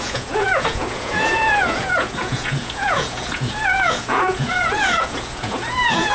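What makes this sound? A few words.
puppy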